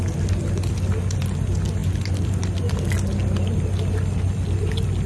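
Kitten chewing and gnawing a raw fish: irregular wet clicks and crunches from its mouth working the fish, over a steady low hum.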